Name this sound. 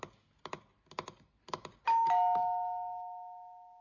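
doorbell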